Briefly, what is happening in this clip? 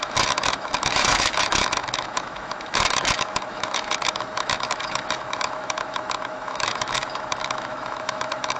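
Motor vehicle driving along a road: steady engine and road noise.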